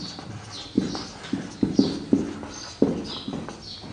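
Whiteboard marker squeaking on the board as a word is written: a string of short squeaks, one per stroke, starting about a second in.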